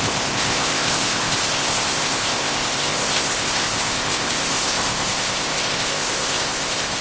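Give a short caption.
Steady rain: an even hiss of falling drops with fine individual drop ticks through it.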